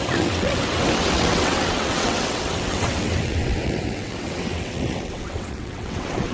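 Small ocean waves breaking and washing up a sandy beach, the surf swelling and easing, with wind rumbling on the microphone.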